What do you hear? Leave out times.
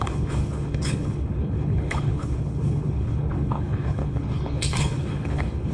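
A knife cutting and prying apart the fibrous layers of a coconut palm heart on a stone counter.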